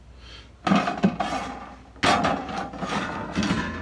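Sheet metal being slid and dragged across a workbench, scraping and rubbing, with a few knocks as handheld electric metal shears are set against it. There is a short bout of scraping about a second in and a longer one from about two seconds in that slowly dies away.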